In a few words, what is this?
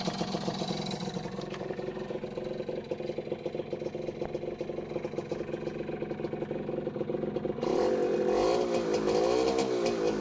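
motorcycle engine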